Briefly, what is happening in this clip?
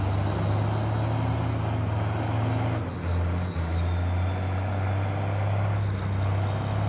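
Two tractor engines, a Case IH 1455 XL and an MB-trac 1000 with a truck-engine conversion, running at a moderate level.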